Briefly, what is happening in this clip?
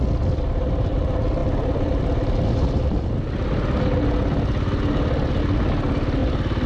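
Motorcycle engine running while riding, heard from the bike with heavy wind rumble on the microphone.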